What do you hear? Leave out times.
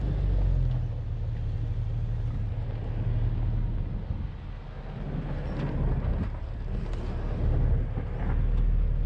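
Jeep engine running at low speed with the rumble and crunch of tyres crawling over a rocky dirt trail, heard from a camera mounted low on the body. The engine rumble rises and falls in steps as the throttle changes, with occasional knocks from the rough ground.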